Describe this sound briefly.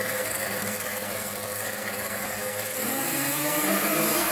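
Several two-stroke racing snowmobile engines idling.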